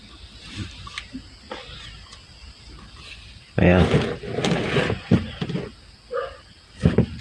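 Mostly quiet, with a few sharp clicks in the second half and a short spoken word about four seconds in.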